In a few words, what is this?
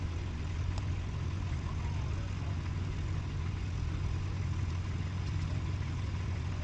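tractor engine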